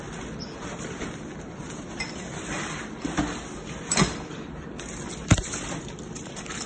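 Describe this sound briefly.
Collapsible fabric storage box being handled and unfolded: the stiff fabric panels rustle and scrape, with a few short sharp knocks.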